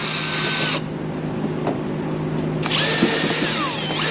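Cordless drill-driver backing Phillips-head screws out of a ride-on cart's plastic body covers. It whines, changing pitch as the trigger is eased, stops about a second in, then runs again from about three seconds in to the end.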